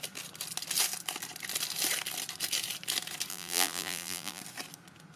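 Plastic trading card pack wrapper crinkling and crackling as it is torn open by hand and peeled back from the cards, the crackle dying down about five seconds in.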